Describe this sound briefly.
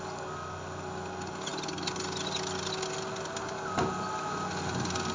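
Caterpillar 247B compact track loader's diesel engine running under load as the machine drives and works its bucket, rising in a couple of swells.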